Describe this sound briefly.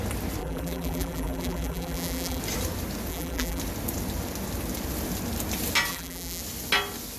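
Beef tripe and shredded cabbage sizzling steadily on a flat iron griddle.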